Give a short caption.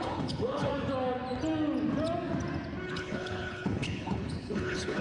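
A basketball bouncing on a wooden sports-hall court, with players and spectators shouting.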